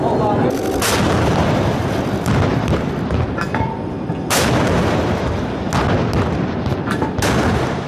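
Heavy naval guns firing during a warship exercise: five or six loud booms, one every one to two seconds, each ringing out over a steady rumble. The sound dies away shortly before the end.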